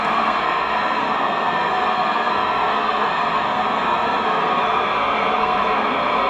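Steady loud hiss of FM static from the speaker of an Icom IC-3200A dual-band FM transceiver, receiving on the 2-metre band with no voice on the channel.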